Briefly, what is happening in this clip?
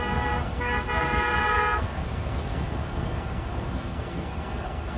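Diesel locomotive's multi-tone horn sounding two blasts over a steady low rumble.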